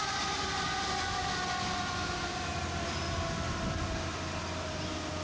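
Fire engine's siren, a long tone sliding slowly down in pitch, over the low rumble of the truck's engine as it drives away.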